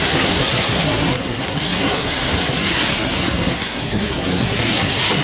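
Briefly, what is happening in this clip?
Wind buffeting the microphone and waves rushing past the hull of a sailing yacht under sail in a 17–18 knot breeze.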